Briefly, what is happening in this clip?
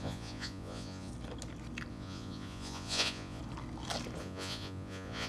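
Close-up eating sounds: a person biting and chewing fresh leafy greens and crunchy shredded green papaya salad, with many short crisp crunches scattered throughout.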